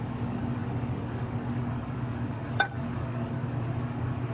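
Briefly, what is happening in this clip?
Steady low mechanical hum of kitchen equipment. Over it come two sharp clinks of metal on a ceramic plate as pasta is served from a sauté pan with tongs.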